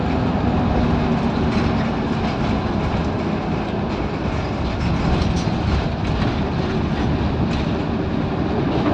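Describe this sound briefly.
Interior of a Scania L94UB single-decker bus under way: its nine-litre five-cylinder diesel engine running steadily beneath road noise, with light rattles from the bodywork and fittings.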